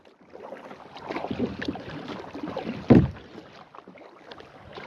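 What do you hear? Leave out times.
Kayak paddling: runs of paddle strokes splashing and dripping in the water, broken by sharp knocks on the plastic kayak, with short pauses between runs.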